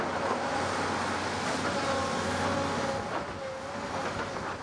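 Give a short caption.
Tracked hydraulic excavators working in wet clay.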